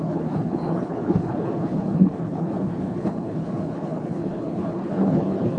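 Steady low road and drivetrain rumble heard inside the cabin of a Toyota Corolla 125h (1.8 hybrid) driving at road speed, with a single short thump about two seconds in.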